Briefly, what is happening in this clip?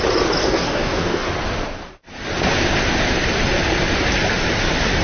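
Evening forest ambience: a steady high-pitched insect drone over a steady rushing hiss, likely the river flowing below.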